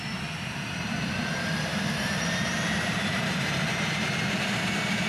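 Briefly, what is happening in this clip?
Eurocopter AS 365 Dauphin helicopter's twin turboshaft engines starting up: a whine rising in pitch as the turbines spool up and the main rotor begins to turn.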